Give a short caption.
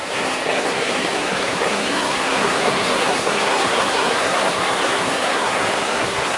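Steady rush of a tall mountain waterfall and the shallow, rocky stream it feeds, with water splashing over stones.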